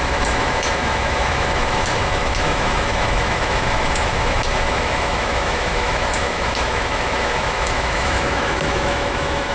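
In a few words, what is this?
clicks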